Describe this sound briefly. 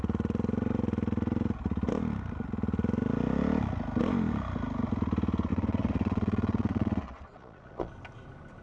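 Honda CRF450R single-cylinder four-stroke motocross engine running hard under load, its revs dipping and climbing again several times.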